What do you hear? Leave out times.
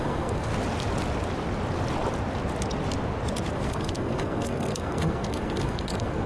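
Steady rushing of river water, an even wash of noise throughout.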